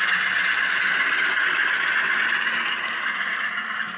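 Model diesel locomotive's DCC sound decoder playing a diesel engine running sound through the model's small speaker, with some wheel noise on the track. The sound holds steady, then fades over the last second or so as the locomotive runs away.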